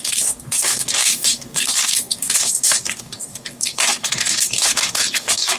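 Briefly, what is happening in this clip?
Plastic and foil wrapping of trading card booster packs crinkling irregularly as hands handle it and work it open.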